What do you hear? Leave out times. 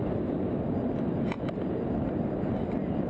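Loud, steady wind rushing over the microphone of a camera carried on a tandem paraglider during launch and climb-out.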